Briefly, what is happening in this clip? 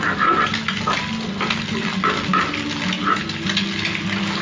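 Eggs sizzling in a frying pan as a metal spatula stirs and scrapes them, with irregular clicks and clinks of the spatula against the pan.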